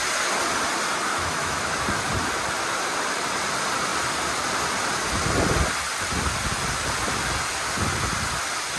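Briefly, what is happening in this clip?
Heavy rain mixed with hail pouring steadily onto corrugated metal roofs and shade canopies, a dense continuous hiss.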